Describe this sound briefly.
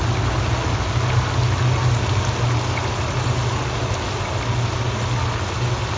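Crinkle-cut chips frying in hot oil in a wok: a steady sizzling and bubbling.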